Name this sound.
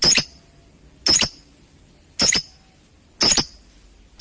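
lovebird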